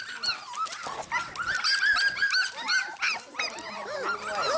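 A litter of standard poodle puppies yipping and whimpering: many short, high-pitched cries overlapping, several a second.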